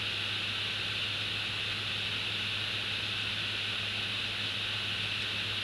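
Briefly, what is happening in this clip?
Steady hiss with a low, even hum underneath and no distinct events.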